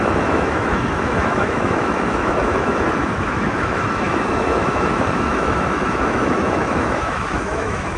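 Motorcycle running steadily as it rides along a road, its engine noise mixed with wind rushing and buffeting over the microphone.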